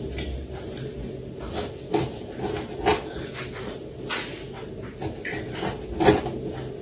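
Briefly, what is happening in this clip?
Knife slicing through a rolled, layered baklava pastry log on a silicone mat: scattered soft crackles, scrapes and taps as the blade goes through and meets the mat.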